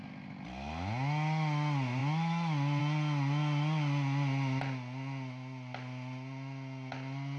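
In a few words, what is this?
chainsaw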